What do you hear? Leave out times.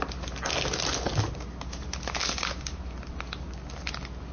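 Clear plastic packaging crinkling and rustling as hands handle a plastic blister tray and shrink-wrapped items, in irregular bursts.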